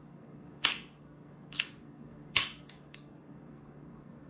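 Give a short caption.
Plastic clips of a smartphone's casing snapping and clicking as the case is pried apart by hand: about a dozen sharp, irregular clicks.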